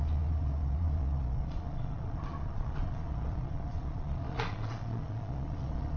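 Steady low hum, with a few faint short clicks, the clearest about four seconds in.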